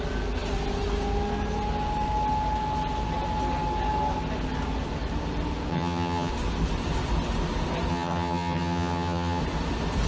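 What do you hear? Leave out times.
Alexander Dennis Enviro 400 double-decker bus heard from inside the lower saloon while under way: a deep engine rumble with whining drivetrain tones that climb slowly as the bus picks up speed and drop back at gear changes.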